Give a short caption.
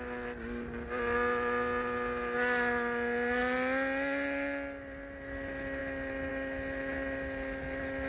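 BMW S1000RR inline-four engine pulling at high, steady revs under way, over a low rumble of wind.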